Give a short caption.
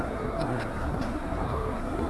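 Inside a moving city transit bus: steady engine and road rumble with a faint whine that comes and goes, and a few light rattles.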